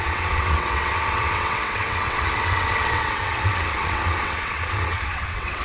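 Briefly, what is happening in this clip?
Racing go-kart running at speed, heard from an onboard camera: the motor's pitch rises and falls with the throttle through the corners over a constant low rumble of vibration and air buffeting on the microphone.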